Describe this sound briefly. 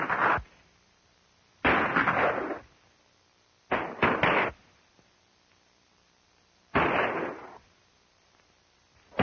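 Gunshots on an old film soundtrack.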